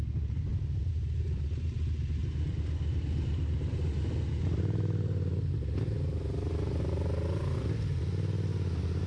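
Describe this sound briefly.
Motorcycle engine running on the move, its note rising and falling with throttle and speed.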